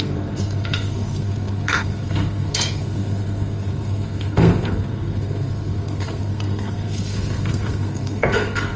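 Cookware clatter: a glass pan lid and a spatula knocking against a small frying pan as pancakes are uncovered and turned, several sharp clinks and knocks, the loudest about halfway through, over a steady low hum.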